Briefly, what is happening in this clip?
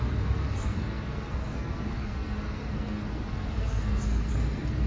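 Scania R560 truck's V8 diesel engine running at low revs as the loaded B-double rolls slowly forward, a steady low rumble.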